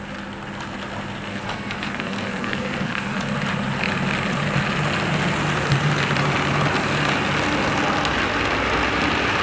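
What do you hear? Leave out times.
Model train running on the layout's track: a steady rushing with many small clicks of wheels over rail joints as coaches pass close.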